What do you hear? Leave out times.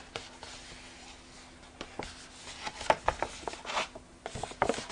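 High-gloss plastic flat-bottom bag crinkling and crackling as it is handled and flexed, in irregular bursts of sharp crackles and rustles. A faint steady hum runs underneath.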